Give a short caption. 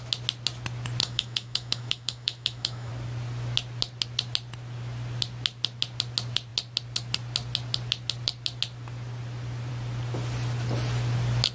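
Small chasing hammer tapping a chasing tool to texture the inlay of a shibuichi plate.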